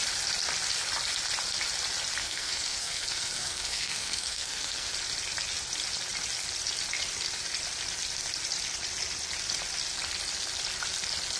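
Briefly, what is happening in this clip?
Pieces of fish shallow-frying in oil in a steel kadai.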